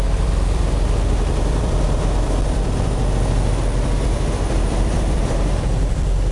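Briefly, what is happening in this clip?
Semi truck's diesel engine and road noise, a steady low drone while the truck drives along.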